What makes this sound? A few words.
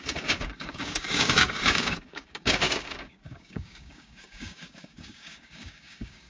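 paper wrapper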